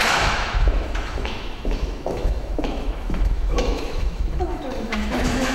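Handling noise from a handheld camera being moved: a heavy low rumble with a string of knocks and thumps every few tenths of a second. A person's voice comes in near the end.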